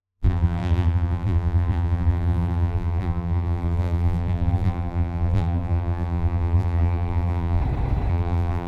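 Heavy diesel truck engine idling, a steady low rumble, with a few light clicks over it.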